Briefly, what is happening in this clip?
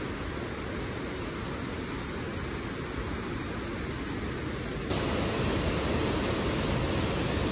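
Water rushing out through an opened dam gate, a steady, loud rushing noise.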